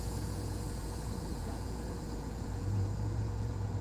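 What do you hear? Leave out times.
Sharp knocks in quick runs of three to five, like tool blows on the truck during repair work.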